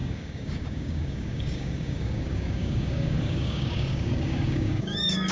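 Street traffic rumble, motorcycles and cars running on the road. Near the end a kitten starts mewing: high mews that rise and fall in pitch.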